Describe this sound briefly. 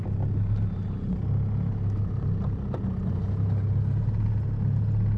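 A motor running steadily with a low, even hum, with a few faint clicks over it.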